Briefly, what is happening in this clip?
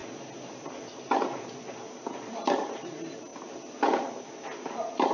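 Tennis ball struck back and forth by racquets in a long baseline rally.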